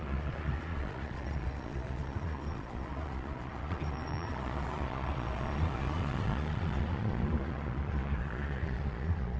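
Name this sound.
vehicle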